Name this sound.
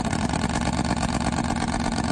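motorcycle engine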